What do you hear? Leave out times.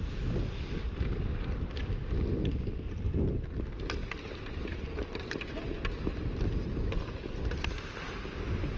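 Ice hockey skates scraping and carving on rink ice, heard through a GoPro worn by the skater, with a heavy low rumble of movement on the microphone. Sharp clacks of hockey sticks and puck land every so often.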